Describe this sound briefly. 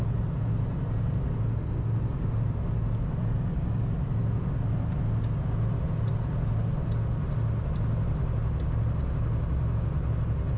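Semi truck's diesel engine running steadily at highway cruise, a deep even drone with tyre and road noise, heard from inside the cab.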